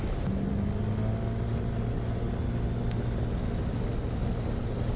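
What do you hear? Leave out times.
Yamaha N-Max 125 scooter's single-cylinder engine pulling away and cruising.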